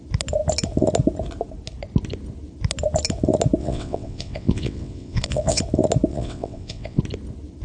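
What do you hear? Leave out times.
Small clicks, taps and rustles of hands handling a glass test tube and dropper on a glass-topped table while measuring out Benedict's solution.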